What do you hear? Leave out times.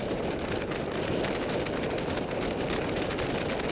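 Steady rush of wind on the microphone of a camera on a road bike riding at speed, with road noise from the tyres and fine rattling ticks throughout.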